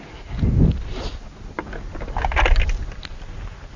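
Wind buffeting the microphone in two low, uneven rumbling gusts, with a few faint footsteps on pavement.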